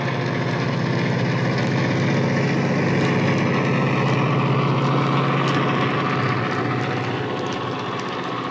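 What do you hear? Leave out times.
Model Class 68 diesel locomotive's DCC sound decoder playing a Class 68 engine sound through a bass-heavy EM2 speaker, the engine note rising and falling, with the model's wheels and wagons running on the track.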